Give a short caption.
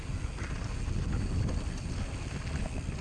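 Wind buffeting the camera microphone over the rumble of a mountain bike's knobby tyres on a dirt trail, with the bike rattling and knocking over bumps during a fast descent.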